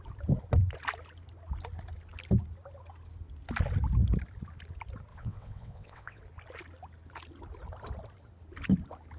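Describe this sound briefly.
Kayak paddle strokes: the blade swishing and splashing into calm river water at an uneven pace.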